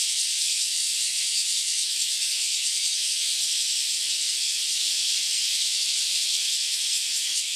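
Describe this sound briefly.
Cicadas in loud chorus: a continuous, high-pitched buzz with a rapid pulsing.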